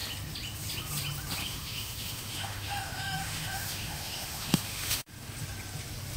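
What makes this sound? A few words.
ambience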